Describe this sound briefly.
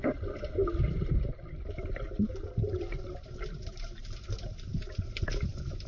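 Sea water splashing around the camera at the surface.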